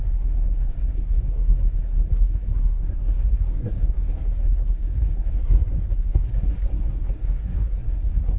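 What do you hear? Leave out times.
Steady low rumble of a vehicle's engine and tyres heard from inside the moving vehicle.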